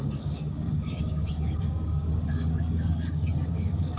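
Steady low rumble of a car's engine and tyres, heard from inside the cabin while driving on a snow-covered road.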